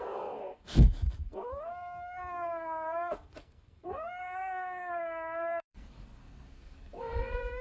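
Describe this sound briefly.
A kitten gives three long, drawn-out yowling meows, the first falling in pitch.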